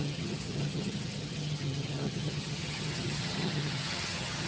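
Heavy rain beating on a car's windshield and body, heard from inside the cabin as a steady hiss over a low, steady hum from the car.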